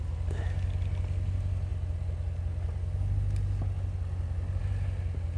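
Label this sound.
truck engine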